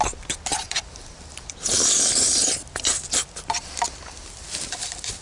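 Close handling noises: scattered light clicks and taps, with a rustle lasting about a second, about two seconds in.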